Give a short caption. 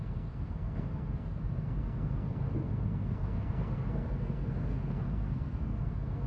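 Heavy diesel engine of earthmoving machinery running steadily.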